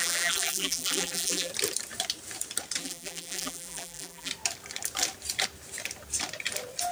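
Paper bag rustling as it is handled and tipped to pour powdered pancake mix, loudest in the first half-second, then faint scattered ticks.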